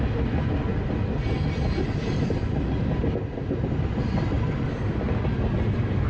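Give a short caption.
Union Pacific freight train of covered hopper cars rolling past, a steady rumble of steel wheels on rail. Short bursts of high-pitched wheel squeal come and go several times.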